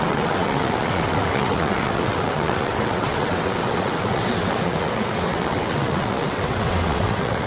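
Steady rushing of a shallow, rocky mountain stream as a Toyota Land Cruiser Prado wades slowly through the water. A low rumble swells briefly near the end.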